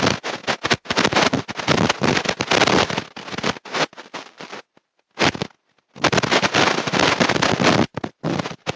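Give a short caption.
A man preaching, heard through badly distorted, crackling audio that drowns the words, cutting sharply to dead silence between phrases.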